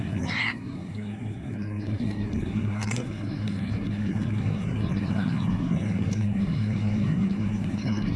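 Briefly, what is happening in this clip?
A steady low mechanical hum with a constant pitch, like a running motor.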